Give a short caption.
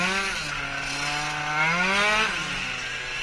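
Racing scooter's tuned two-stroke engine at full throttle, the revs climbing and dropping over and over as the rider accelerates out of corners and shuts off into the next ones.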